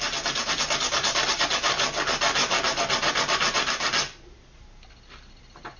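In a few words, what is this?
sandpaper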